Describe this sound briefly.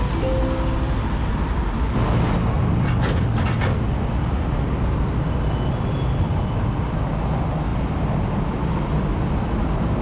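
Long-reach excavator's diesel engine running steadily on a canal dredging barge as the machine works to move forward.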